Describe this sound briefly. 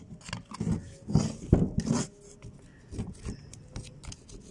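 Flat metal scraper blade scratching hardened, caked-on soil off a revolver in many quick, short strokes, as the crust of dried dirt is chipped away from the metal.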